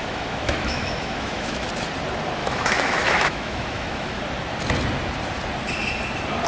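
Table tennis ball hit back and forth in a rally: a few sharp taps off bat and table over a steady hall hum. Short bursts of noise come in the middle and again near the end.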